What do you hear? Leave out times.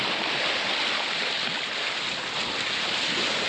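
Sailboat's bow cutting through open sea: a steady rush and splash of the bow wave along the hull, with wind buffeting the microphone.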